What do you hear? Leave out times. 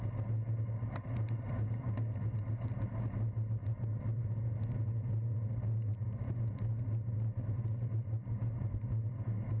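Riding a bicycle through wet city traffic, heard through a handlebar-mounted GoPro Hero 2: a steady loud low hum and rumble of road and wind noise with passing motor vehicles.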